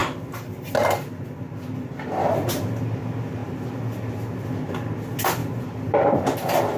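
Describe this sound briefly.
Dishes and cutlery clinking and knocking off and on during food preparation, over a steady low hum.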